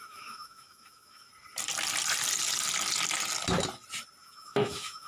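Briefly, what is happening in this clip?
Vegetable pieces knocking in a steel bowl.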